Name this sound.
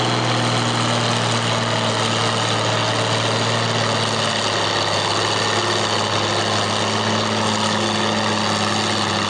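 tractor engine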